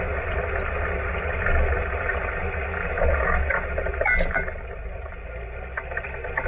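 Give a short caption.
Supercharged Corvette C7 6.2-litre V8 exhaust, heard right at the tailpipes while driving.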